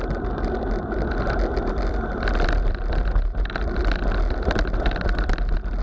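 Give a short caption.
Steady rumble of a vehicle-mounted camera travelling over packed snow and icy ruts, with many small knocks and rattles as it jolts over the bumps.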